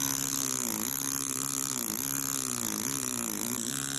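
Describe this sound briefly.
Pneumatic air chisel hammering into stone, a steady buzzing with a hiss of air.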